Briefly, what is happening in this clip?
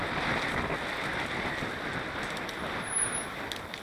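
Mountain bike riding fast over a dirt forest trail: wind rushing over the bike-borne camera's microphone and the tyres rolling along, with frequent small knocks and rattles from bumps.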